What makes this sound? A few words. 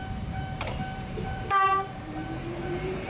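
electric train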